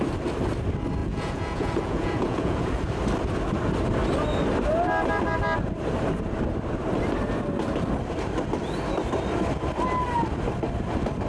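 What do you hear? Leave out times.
A steam-hauled train running along the track, the coach's wheels clicking and rattling steadily over the rails.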